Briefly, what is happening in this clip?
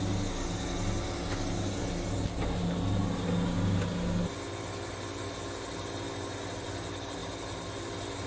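An ice cream maker's electric motor churning, a steady whir with a hum.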